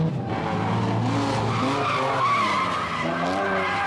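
Drift car engine revving up and down hard, with tyres squealing and skidding as the car slides sideways through a drift.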